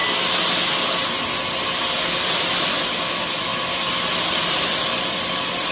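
Pressure-washer wand spraying water onto an area rug: a steady hiss of spray.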